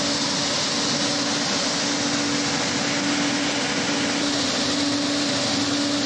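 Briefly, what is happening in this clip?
Coradia Stream 'Pop' electric train at a station platform.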